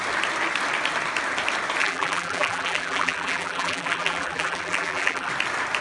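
A large audience applauding steadily, with many individual claps standing out.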